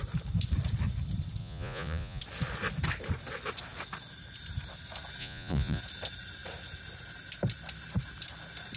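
Scattered taps, drips and knocks around a car's front end while it is hosed down in a water-leak test, with one sharp knock about five and a half seconds in. A faint steady high tone comes in about three and a half seconds in.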